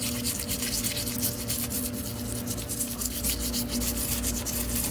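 Small bristle brush scrubbing a die-cast metal toy jet to lift paint softened by citrus stripper, with quick repeated scratchy strokes. A faint steady hum runs underneath.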